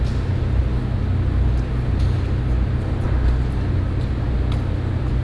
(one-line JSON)
{"title": "臺灣大學綜合體育館, Taipei City, Taiwan - In the stadium entrance", "date": "2015-07-25 19:29:00", "description": "In the stadium entrance, Sitting on ladder, Noise Generator, TV signal broadcast truck", "latitude": "25.02", "longitude": "121.54", "altitude": "23", "timezone": "Asia/Taipei"}